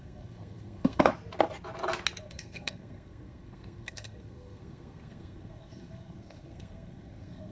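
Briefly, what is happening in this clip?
Small handling noises while wires are soldered onto a subwoofer's terminals.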